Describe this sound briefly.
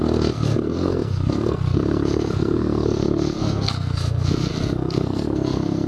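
Honda Grom's 125 cc single-cylinder engine running under way, its note rising and easing as the throttle opens and closes, with wind buffeting and jolts from the rough trail.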